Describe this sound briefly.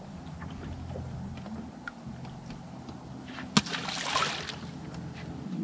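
Low steady hum around a bass boat on open water.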